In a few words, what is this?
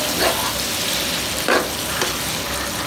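frying food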